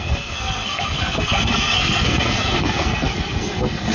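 South Western Railway Siemens Desiro electric train moving slowly past at a platform: a high whine from its traction equipment over a low rumble, with short clicks and knocks from the wheels on the track.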